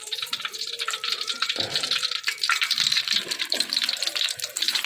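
Hot cooking oil in a metal wok sizzling and crackling as skewered sate aci (tapioca dough balls) fry in it; the crackle grows louder about two and a half seconds in.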